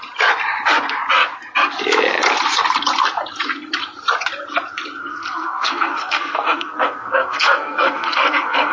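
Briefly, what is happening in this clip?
A dog panting steadily while being rubbed, with many short clicks and rustles of hands on fur and clothing.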